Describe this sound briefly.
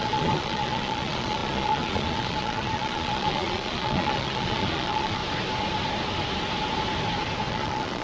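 John Deere combine corn head harvesting standing corn: a steady mechanical rush from the running header with one constant whine held throughout.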